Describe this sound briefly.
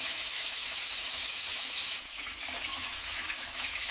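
Small fish frying in hot oil in a pan.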